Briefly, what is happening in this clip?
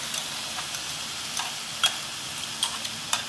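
Beef and cabbage sizzling steadily on a hot tabletop grill plate, with sharp clicks at irregular moments of chopsticks tapping the plate and dishes.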